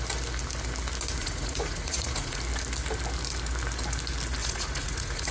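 Bacon strips frying in a pan: a steady sizzle with frequent sharp little pops and crackles.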